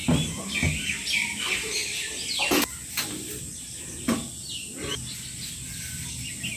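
Birds chirping in the background, with a few short knocks and clicks as unpeeled potatoes are cut on a floor-mounted blade and handled over a steel plate.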